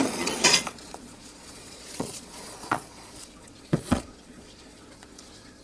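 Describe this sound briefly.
Clatter and light knocks as a pot of soap batter and a plastic-lined wooden loaf mold are moved about on a countertop.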